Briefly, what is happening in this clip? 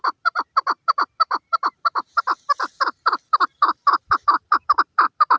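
Female chukar partridge calling.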